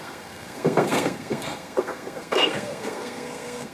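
Snowmobile's electric fuel pump priming at key-on: a faint steady hum starting about two and a half seconds in and lasting over a second, after a couple of short knocks from handling the sled.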